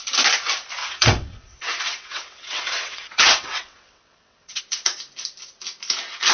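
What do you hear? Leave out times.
Kitchen handling sounds while making coffee: a string of separate knocks and clinks.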